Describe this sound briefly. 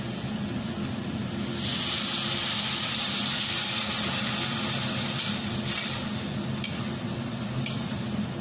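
Food being stir-fried in a steel wok over a steady low hum.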